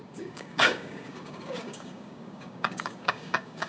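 A person's short, loud yelp about a second in, then a quick run of light clicks in the last second.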